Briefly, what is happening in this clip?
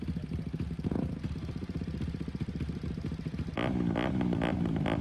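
A drag-racing engine idling.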